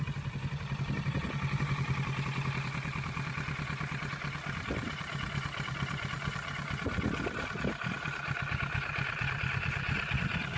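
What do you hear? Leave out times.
Kawasaki Z650 motorcycle engine idling steadily.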